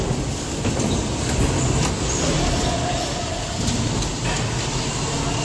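Bumper car rolling across the arena floor: a steady rumble with a few short knocks.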